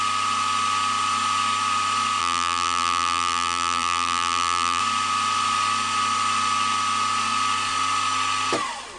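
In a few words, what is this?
milling machine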